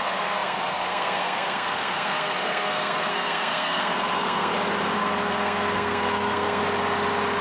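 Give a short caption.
Ingersoll Rand G170 diesel generator's John Deere 6.8-litre diesel engine running steadily at a constant speed, with no change in pace.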